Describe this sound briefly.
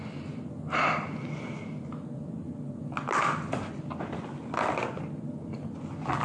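Eating sounds: a handful of short smacks and clicks while a last bite is chewed, over a steady low room hum.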